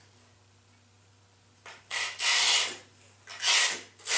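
A tool scraped hard along the edge of a skateboard deck over freshly laid grip tape, scoring a white line to guide the trim cut. About two seconds in, three scraping strokes follow one another, roughly one a second.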